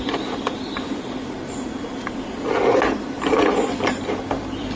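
Light clicks and taps as a potentiometer's legs are fitted into a circuit board's holes, with a louder brief clatter of handling about three seconds in.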